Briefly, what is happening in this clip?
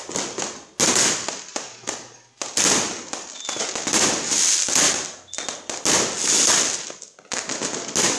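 Fireworks and firecrackers going off in rapid, overlapping bangs, each trailing off into crackling.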